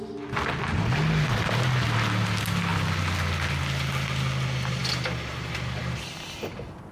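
Honda CR-V's four-cylinder engine running, with a brief rise in revs about half a second in, then switched off suddenly about five and a half seconds in.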